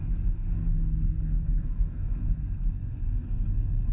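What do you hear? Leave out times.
Car driving along a road: steady engine and road rumble, the engine note rising and falling gently with speed.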